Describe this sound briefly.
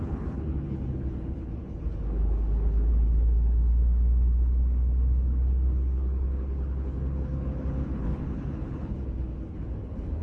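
Bristol RE bus's rear-mounted six-cylinder diesel engine, heard from inside the saloon while the bus is driven hard.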